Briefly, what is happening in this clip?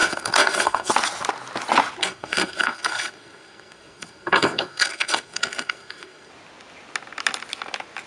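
Cardboard toy packaging being ripped open by hand: bouts of tearing and crinkling with sharp snaps.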